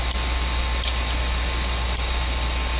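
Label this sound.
computer mouse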